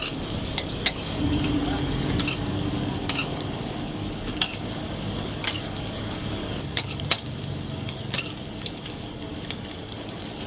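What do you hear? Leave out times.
Food sizzling on a flat-top griddle while a metal spatula scrapes and clacks against the steel plate.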